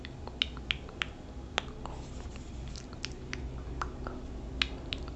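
Soft, sharp clicks and small pops right at the microphone, irregular and a few a second, over a low steady hum: close-miked ASMR trigger sounds.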